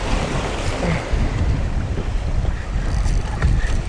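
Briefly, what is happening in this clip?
Wind buffeting the microphone in a loud, uneven rumble, over the wash of waves against jetty rocks.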